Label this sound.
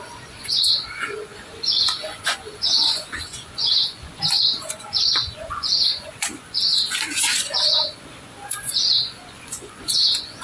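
bird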